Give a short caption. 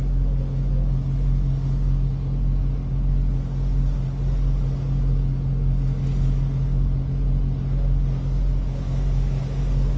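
A boat's engine running steadily with a deep, constant drone and a slight regular pulsing in loudness.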